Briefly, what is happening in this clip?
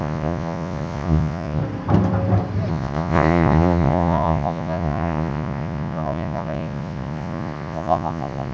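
Caterpillar hydraulic excavator's diesel engine running steadily under load as it digs soil and loads a dump truck.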